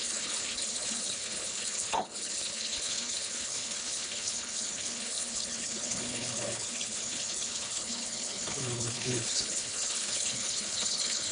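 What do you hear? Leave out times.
Kitchen tap running hot water into a stainless steel sink, a steady rush, with a couple of sharp clinks.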